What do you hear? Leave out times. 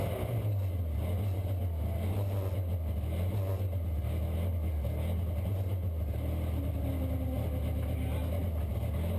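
BMW E90 Super2000 race car's four-cylinder engine heard from inside the cabin, running at low revs as the car rolls slowly, with a few brief rises and falls in revs.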